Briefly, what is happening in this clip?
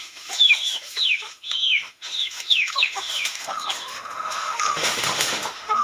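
Chickens calling: a rapid, continual run of short, high calls, each falling in pitch.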